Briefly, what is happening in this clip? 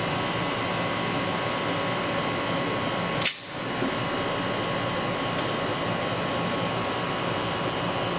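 Laser welding workstation running with a steady hum.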